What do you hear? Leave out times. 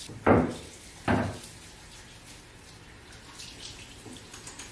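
Water running from a bathroom sink tap over hands being rinsed, after light clicks and taps of small items handled on the counter.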